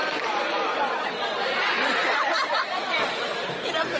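Several men talking and calling out over one another in a large gym, with louder shouts about halfway through.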